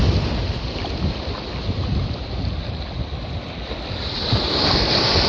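Shallow sea waves washing and breaking right next to the microphone: a loud rush at the start, easing in the middle and swelling again toward the end before the sound cuts off suddenly.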